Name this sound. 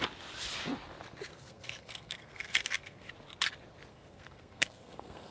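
pouring liquid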